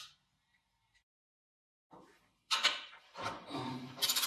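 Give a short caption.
Rusty motorcycle front-end parts being handled and unscrewed: metal rubbing, scraping and knocking. Later, a screwdriver works at the fork top, with two fast runs of even clicks.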